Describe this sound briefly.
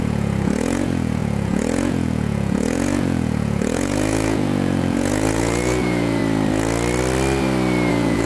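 Vespa Sprint 150 scooter's single-cylinder engine running through a Shijiro Baby Monster aftermarket exhaust with its dB killer fitted. It idles steadily.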